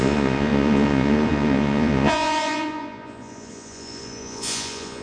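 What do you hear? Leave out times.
Passenger train at a station platform.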